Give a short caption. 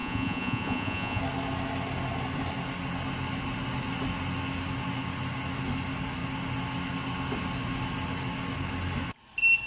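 Prusa i3 MK2S 3D printer running a print: the steady hum of its fans and motors, with a low tone throughout.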